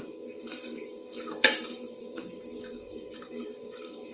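Wet chewing and lip smacks of someone eating chicken biryani by hand, short clicks every half second or so, with one sharp, much louder click about one and a half seconds in. A steady low hum runs underneath.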